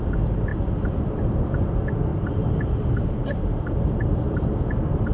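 Car turn-signal indicator ticking evenly, about three clicks a second in an alternating tick-tock, over the steady low rumble of the car's engine heard inside the cabin.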